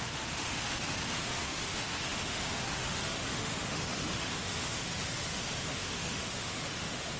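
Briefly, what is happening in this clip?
Heavy ocean surf breaking and churning into whitewater against a rocky shore.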